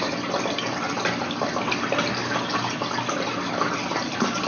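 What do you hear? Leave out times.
Aquarium filter water trickling and splashing steadily, with small scattered drips.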